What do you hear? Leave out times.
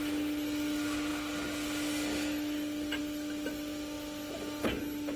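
Steel round bar knocking and scraping against the steel bed and die of a metal-bending setup.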